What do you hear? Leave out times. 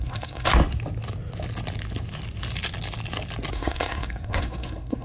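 Thin clear plastic bag crinkling and tearing as it is pulled open by hand.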